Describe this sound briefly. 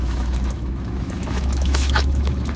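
A dachshund licking soft-serve ice cream from a cup: a scatter of short, wet smacks and laps, over the steady low rumble of a car.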